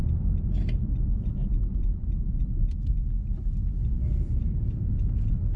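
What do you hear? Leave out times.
Steady low rumble of a car driving along a road, engine and tyre noise heard from inside the car.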